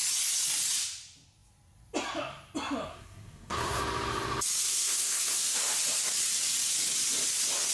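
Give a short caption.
Compressed-air blow gun blasting dirt out of a truck cab.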